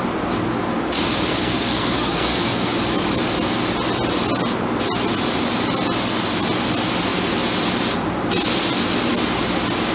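HVLP spray gun spraying precatalyzed lacquer vinyl sealer: a loud, steady hiss of atomizing air that starts about half a second in and stops twice for a moment, once near the middle and once about two-thirds through. Under it runs a constant low background hum.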